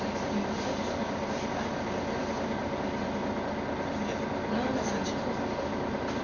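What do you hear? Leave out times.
Mercedes-Benz Citaro diesel city bus idling steadily at a stop, with a steady engine hum.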